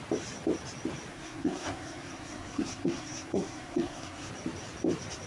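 Marker pen writing on a whiteboard: faint, short, irregular strokes, about two or three a second.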